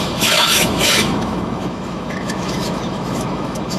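A short, noisy burst of breath through a paper napkin held over the nose, about half a second in, then faint rubbing of the napkin.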